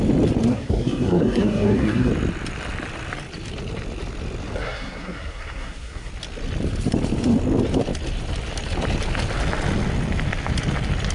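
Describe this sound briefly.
Mountain bike ridden along a dirt trail, with rumbling tyres and wind rushing over the microphone.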